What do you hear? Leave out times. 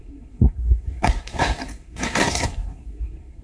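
Plastic DVD and Blu-ray cases clacking and knocking together while a woven plastic IKEA bag rustles as they are rummaged through, in irregular bursts with short pauses.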